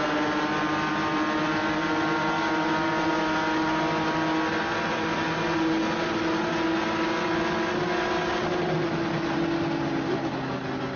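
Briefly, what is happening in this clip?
BMW E36 race car's engine at full throttle, heard from inside the cabin.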